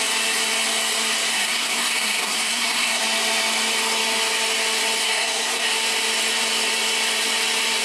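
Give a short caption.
Countertop blender motor running at full speed, loud and steady.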